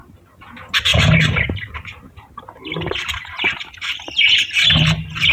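A flock of budgerigars chirping and chattering in quick, overlapping bursts, starting about a second in.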